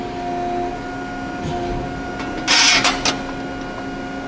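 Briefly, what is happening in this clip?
JMT 242-ton hydraulic press brake running with a steady hum from its hydraulics, the pitch shifting slightly a couple of times.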